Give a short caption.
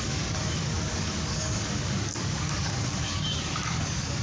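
Steady low rumble of wind on the microphone.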